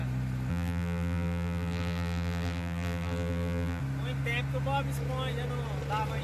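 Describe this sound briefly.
Mercedes-Benz 608 truck's diesel engine running steadily at highway cruise, heard inside the cab.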